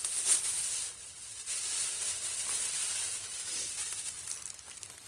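Plastic bag crinkling and rustling as it is handled, with a few sharp crackles at the start and then a steady rustle that fades near the end.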